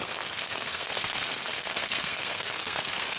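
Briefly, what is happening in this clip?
Steady rain, a constant hiss with many irregular sharp ticks of drops striking nearby surfaces.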